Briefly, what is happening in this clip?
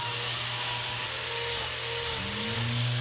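Angle grinder with a trimming disc running steadily against a cow's hoof claw.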